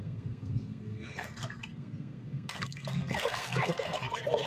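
Soapy water and foam squelching and crackling as a hand scrubs a small plastic toy in a basin. There are a few faint splashes at first, then the wet crackling gets much louder and busier from nearly three seconds in.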